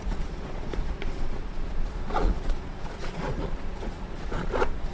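Zipper on a Condor H2O nylon pouch's front pocket being pulled by hand, along with rustling of the fabric pouch as it is handled. The zipper sounds come as a few short strokes in the second half.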